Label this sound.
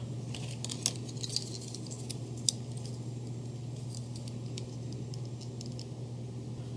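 test clips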